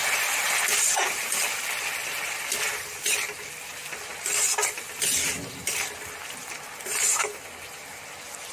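Metal spatula scraping and stirring a thick tomato-and-spice masala around a steel kadhai, in short irregular strokes, over a faint sizzle of the masala frying with a little added water. The strokes thin out near the end.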